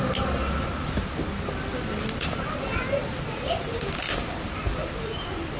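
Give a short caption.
Crunchy putty with sprinkles mixed in, pressed and pulled by hand, giving scattered sharp clicks and crackles.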